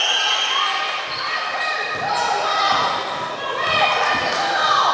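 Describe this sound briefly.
A basketball being dribbled and bouncing on a hardwood gym floor, with players' and spectators' voices calling out and echoing around the gym.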